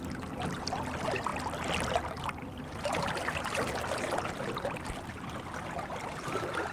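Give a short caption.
Water pouring from two pipes into a full wooden tub.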